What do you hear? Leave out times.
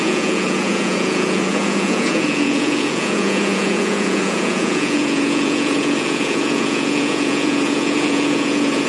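Case backhoe loader's diesel engine running steadily under load as its bucket pushes a truck out of a drain.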